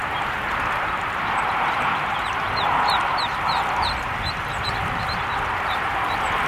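Mallard ducklings peeping: a quick run of short, high peeps, busiest in the middle, over a steady background hiss.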